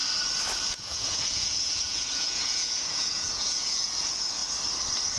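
Steam locomotive drawing into the station, its running heard under a steady high hiss.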